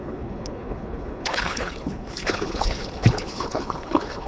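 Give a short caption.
Water splashing and small knocks around a plastic sit-on-top fishing kayak as a hooked fish is worked up to the hull, over a steady low rumble.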